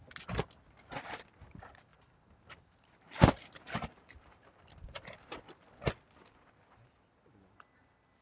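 Scattered knocks, taps and brief rustles as a metal chalice and small altar dishes are handled and set down on the altar table, with the loudest knock about three and a half seconds in.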